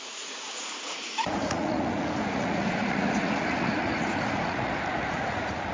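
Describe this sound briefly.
Scissors snipping through dried moss, a sharp click with each cut: spaced snips first.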